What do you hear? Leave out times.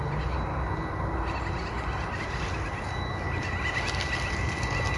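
1/18-scale RC crawler's small electric motor and gearbox whining steadily as it crawls over leaves and grass, with a low rumble underneath.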